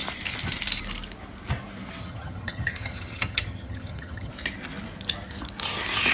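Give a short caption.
Cooked clam shells clicking and clinking against each other and against a stainless steel bowl as they are handled: scattered sharp clicks, with short stretches of shells shifting and rustling.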